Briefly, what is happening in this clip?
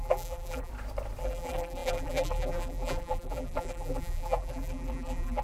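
Scattered small clicks and taps from hands handling parts inside a record player's chassis while fitting a drive belt.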